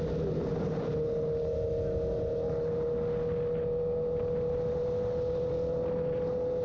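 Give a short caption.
2016 Honda CBR1000RR's inline-four engine, fitted with a Toce aftermarket exhaust, running at a steady cruise, heard from the rider's helmet over a constant rush of wind and road noise.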